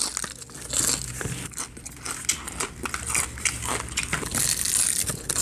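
A person bites into a crispy fried chicken breast and chews it close to the microphone, with a rapid, irregular crunching and crackling of the breaded crust.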